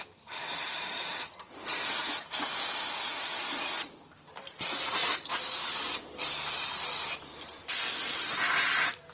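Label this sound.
aerosol spray can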